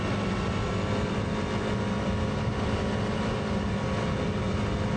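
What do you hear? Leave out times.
ATV engine running steadily at road speed.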